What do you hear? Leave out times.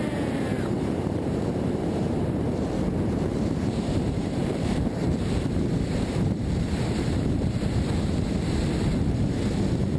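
Onboard a radio-controlled Zagi flying wing: its motor and propeller give a steady whine over wind rushing past the airframe.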